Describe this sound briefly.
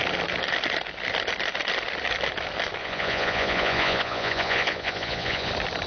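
Electric motor of a Lego freight train whirring steadily as the train runs along plastic Lego track, with faint clicks from the wheels, heard from a camera riding on the train.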